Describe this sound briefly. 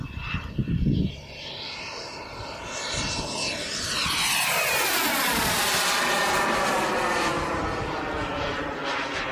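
Model T-45 Navy Hawk jet flying by, its jet noise swelling and sweeping in pitch as it passes.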